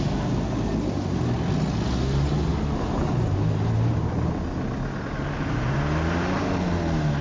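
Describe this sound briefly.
Street traffic: a motor vehicle's engine running with a steady low rumble.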